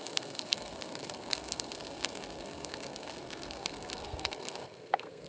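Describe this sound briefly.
Olive oil sizzling and spitting in a pan as ajillo ingredients fry.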